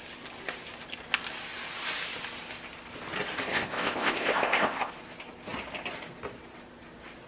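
Granulated sugar poured from its bag onto spaghetti sauce in a pot: a soft hissing rustle of falling granules and handled bag, loudest around the middle, with a few light clicks.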